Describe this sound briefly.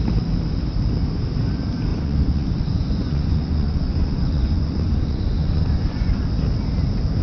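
A cat purring steadily as it is stroked, a low continuous rumble that shows it is content. A steady high insect drone runs underneath.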